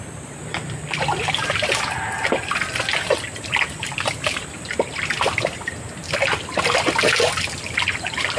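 Water splashing and trickling as hands scoop and stir in a small rock well pool, in irregular splashes that begin about half a second in and are busiest a little past the middle.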